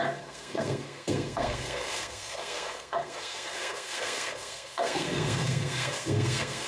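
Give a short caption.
A sponge scrubbing the wet, soapy surface of a bathtub, with water splashing and a few sharp knocks along the way.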